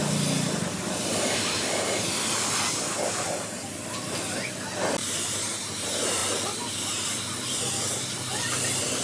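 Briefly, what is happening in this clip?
Pressure-washer water jet hissing steadily as it sprays over a wet wooden stump.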